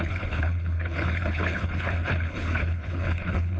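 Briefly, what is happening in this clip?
Strong wind buffeting the microphone of a camera mounted on a sailing dinghy's foredeck, a steady deep rumble. Water rushes along the hull and sprays off the bow as the boat sails hard in the gusty conditions.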